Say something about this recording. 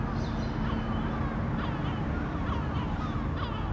Soundscapes > Urban
MS Seagulls City
A Mid-Side (M/S) recording from the city of Chalkis in Greece, featuring seagulls and some traffic noise. Microphones used: Sennheiser MKH-416-P48 (Side) Behringer B-2 PRO (Mid)